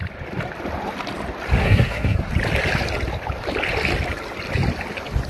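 Wind buffeting the microphone in uneven gusts over the sound of river water lapping around a drift boat.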